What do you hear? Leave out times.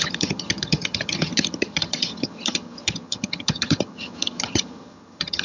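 Typing on a computer keyboard.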